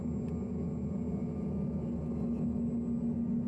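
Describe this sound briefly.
Cabin noise of a Bombardier CRJ-200 on approach, from its two rear-mounted GE CF34 turbofans.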